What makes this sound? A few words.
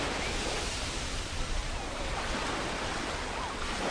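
ocean waves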